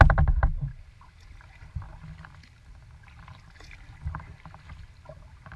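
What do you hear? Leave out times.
Kayak moving through small waves: water lapping and splashing against the hull over a steady low rumble, with occasional sharp knocks.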